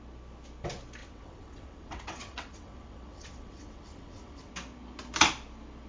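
Plastic meal-kit sauce sachets being handled: a few short crinkles and clicks, the loudest about three-quarters of the way through.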